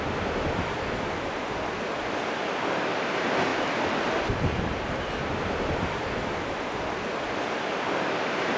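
Sea surf rushing and washing over a rocky shoreline ledge in a steady roar of breaking water, swelling a little about halfway through.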